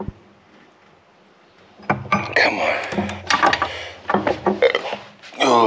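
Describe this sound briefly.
A man muttering and grunting indistinctly while he works, with scattered sharp clicks and knocks of metal tools against the engine.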